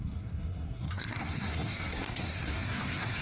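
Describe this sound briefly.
Oxtails sizzling and crackling on a hot charcoal grill.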